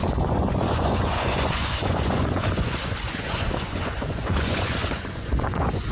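Wind buffeting the microphone over choppy sea water splashing around a small boat, a continuous rushing noise heaviest in the low end with a few brief splashes.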